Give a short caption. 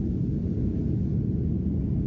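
Cabin noise of a Boeing 737-500 in flight: a steady deep rumble of its CFM56 turbofan engines and the airflow over the fuselage, heard from a seat by the wing, with a faint steady hum.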